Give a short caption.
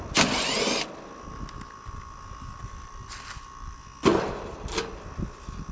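Milwaukee M12 cordless impact driver backing out the screws of an air-conditioner condenser's service panel. It comes in several short bursts, each whirring up in pitch as it runs, with small clicks between them.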